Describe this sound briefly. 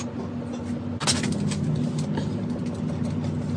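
Cordless drill-driver running bolts into an LS engine's timing chain cover.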